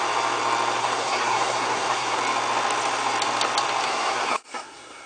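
KitchenAid Artisan stand mixer running steadily, its motor and beater churning butter-and-sugar cookie dough with eggs in a steel bowl; the mixer is switched off and the sound cuts off abruptly near the end.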